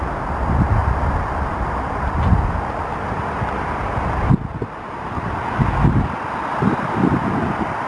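Wind buffeting the camera microphone in irregular low rumbling gusts over a steady outdoor hiss, with a brief click and dip about halfway through.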